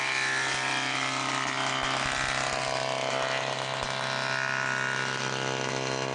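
Electric surface planer (jointer) running, its motor giving a steady hum under a dense hiss from the cutter block as a wooden board is pushed over it by hand, with a few light knocks.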